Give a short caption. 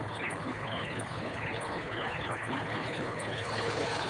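Birds chirping over a steady low hum that grows slowly louder.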